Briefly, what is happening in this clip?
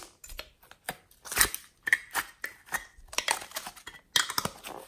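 Soft clay and glossy slime being squeezed and stretched by hand. It makes scattered sticky crackles, clicks and tearing sounds in short clusters, with quiet gaps between them.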